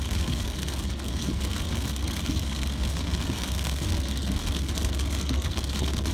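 Heavy rain pelting a moving car, heard from inside the cabin, over the steady low rumble of the car and its tyres on the soaked road. The noise stays level throughout.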